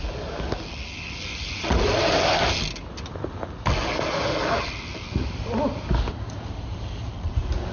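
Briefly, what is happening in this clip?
BMX bikes riding a dirt-jump trail: tyres hissing over packed dirt.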